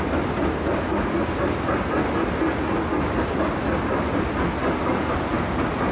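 Steam locomotive working steadily, its exhaust beating about four to five times a second.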